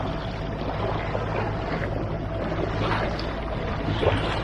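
MacGregor 26X sailboat motoring under its outboard engine: a steady engine hum with water rushing and splashing along the hull.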